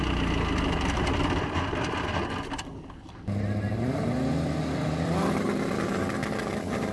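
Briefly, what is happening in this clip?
Turbocharged Suzuki GSX-R1000 drag bike engine holding steady high revs.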